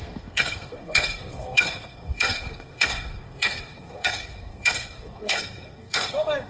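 A regular series of sharp knocks, about twelve, evenly spaced a little over half a second apart, each with a brief ring; a voice calls out near the end.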